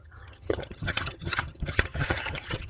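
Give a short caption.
Close-miked eating of black bean noodles (jjajangmyeon): chewing and slurping with many quick, irregular wet clicks and smacks from the mouth.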